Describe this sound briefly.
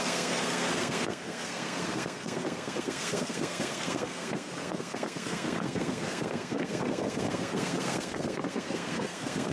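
Sightseeing boat under way: a steady engine hum with water rushing along the hull and wind on the microphone.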